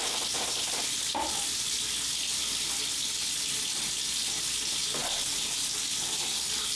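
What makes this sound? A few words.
water tap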